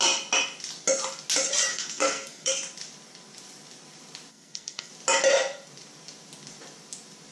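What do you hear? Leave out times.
A utensil scraping and knocking batter out of a stainless steel mixing bowl.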